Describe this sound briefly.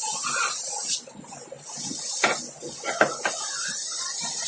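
Samsung inverter refrigerator compressor on the bench, run from its inverter board.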